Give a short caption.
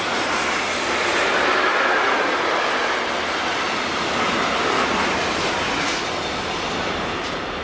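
A long freight train of tank-container wagons, hauled by a DB class 185 electric locomotive, rolls past with steady wheel and rail noise and a clickety-clack over the rail joints. Brief high-pitched wheel squeals come a few times as the wagons take the curve.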